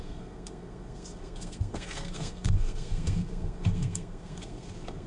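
Trading cards and pack wrappers handled on a tabletop: scattered light clicks and taps, with a sharper knock a little under three seconds in.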